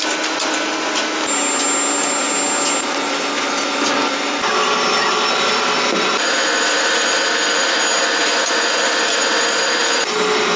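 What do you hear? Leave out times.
Steady whirring machine drone with a faint high whine, its pitch changing abruptly several times.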